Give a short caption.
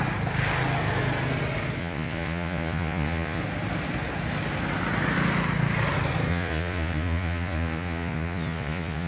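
Wind buffeting the microphone as a steady, fluttering low rumble.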